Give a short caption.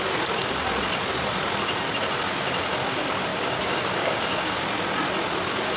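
Steady background noise.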